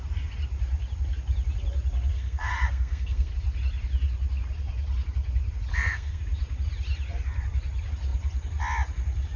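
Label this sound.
crow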